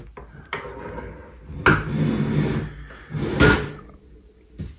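Folding wire tilt feet on the metal case of a Meratronik V543 bench multimeter being swung out, with a few clicks and knocks and rubbing from handling the case on the bench; the sharpest knock comes about three and a half seconds in.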